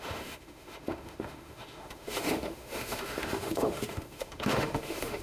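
Plastic headlamp assembly knocking and scraping against the grille and its mounting as it is slid down into place: a few faint clicks and knocks, the sharpest about four and a half seconds in.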